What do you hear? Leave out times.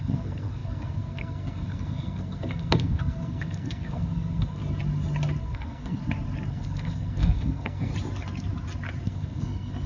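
English bulldog licking and chewing at a frozen homemade ice treat on the paving.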